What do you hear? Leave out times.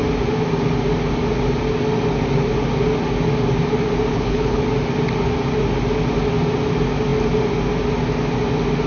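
Steady machine hum from a running household appliance, a constant low drone with a few fixed tones, with a few faint light clicks now and then.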